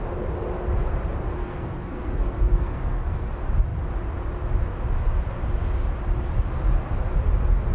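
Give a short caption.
Boeing 747-400 Combi's four General Electric CF6 turbofans running at taxi idle: a steady low rumble with a constant droning tone as the jet rolls slowly onto its stand.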